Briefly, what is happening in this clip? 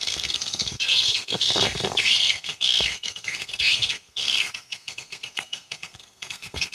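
Edible-nest swiftlets twittering in dense, rapid chirps, the sound of a swiftlet house's call recording and the birds drawn to it.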